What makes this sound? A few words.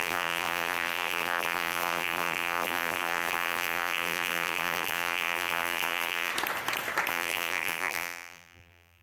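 applause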